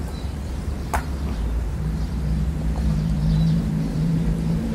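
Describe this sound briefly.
Outdoor ambience.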